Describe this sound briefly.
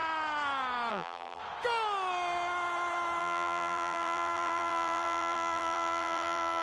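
Football commentator's drawn-out goal cry on a single held note.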